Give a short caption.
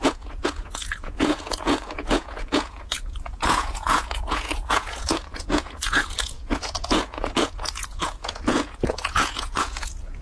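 Crisp dry instant-noodle balls being bitten and chewed close to a clip-on microphone: a dense, continuous run of crackling crunches.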